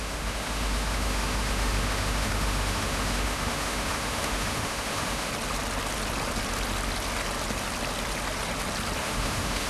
Soundscapes > Other
A recording of water passing through a culvert and over a small weir. Traffic in the background.
field-reording, flow, stream, water, weir